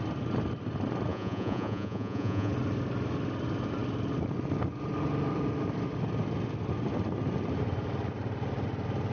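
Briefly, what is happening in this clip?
Royal Enfield Bullet's single-cylinder engine running at a steady cruise while riding, with road and wind noise.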